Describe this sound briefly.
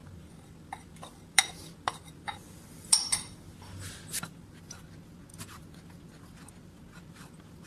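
Scattered clinks and knocks of utensils and bowls against a glass mixing bowl as dry ingredients are tipped in and stirred.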